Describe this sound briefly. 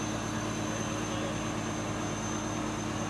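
Fishing boat's engine running steadily, a constant low hum with an even hiss over it.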